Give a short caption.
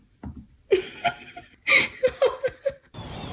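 A person laughing in short rapid bursts, after a few soft taps and clicks.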